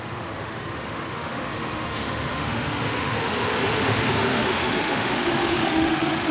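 Paris Métro line 1 rubber-tyred train pulling into the station, growing louder as it comes alongside the platform, its motor whine falling slowly in pitch as it brakes.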